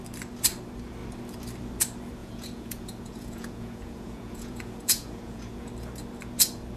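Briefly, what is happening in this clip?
An S rake being zipped again and again out of the keyway of a brass Master Lock padlock under light tension, each pull giving a sharp metallic click as the pin tumblers snap back.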